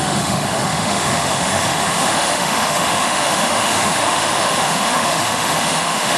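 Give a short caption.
Home-built gas-turbine jet engine on a kart starting up on propane.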